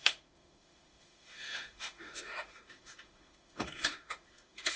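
A few sharp clicks and light knocks from the DEC 3000 Model 500 workstation's case cover as hands push and tug at it. The loudest is a single click about a quarter second in, with two more close together about four seconds in and another near the end.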